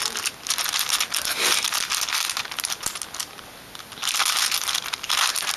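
Plastic layers of a 5x5 Rubik's cube being turned by hand in quick succession: a dense run of clicks and scrapes, with a short pause about two thirds in.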